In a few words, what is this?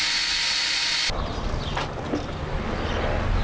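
drill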